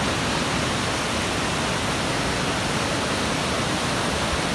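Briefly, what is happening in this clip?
Waterfall and whitewater rapids pouring over boulders.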